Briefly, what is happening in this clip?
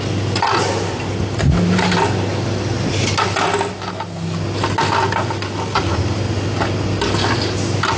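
Hard plastic housings clattering and clicking against each other and the table as they are handled and shuffled, in irregular bursts, over a steady low hum.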